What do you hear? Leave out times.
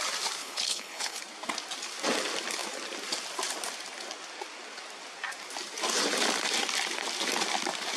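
Irregular rustling and scuffing close to the microphone, in surges, with a few sharp clicks or knocks.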